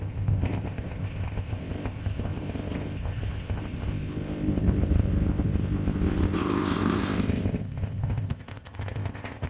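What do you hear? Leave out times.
Harley-Davidson Road Glide CVO's V-twin engine running under way, with heavy wind buffeting the microphone.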